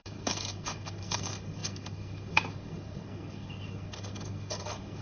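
Small knife peeling the skin off an eggplant: two runs of faint crisp scraping cuts, with one sharp tick midway, over a low steady hum.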